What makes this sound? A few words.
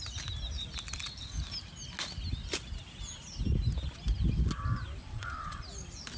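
birds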